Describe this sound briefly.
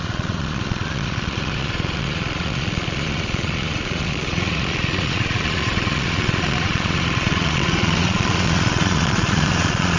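Small engine driving a water pump, running steadily with an even low throb.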